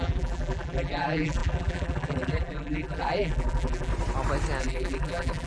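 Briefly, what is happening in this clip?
Royal Enfield motorcycle engine running at low road speed, its exhaust a steady, even low thump, with a voice heard over it.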